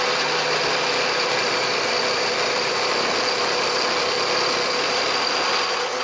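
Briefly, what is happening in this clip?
Bridgeport vertical milling machine running.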